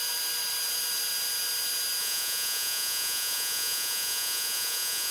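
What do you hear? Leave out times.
DeWalt 611 compact router on a CNC machine, milling quarter-inch aluminium plate with a small end mill: a steady high-pitched whine with cutting noise.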